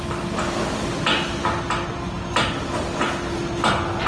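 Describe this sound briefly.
Building-site work noise: irregular sharp knocks and taps over a steady hum.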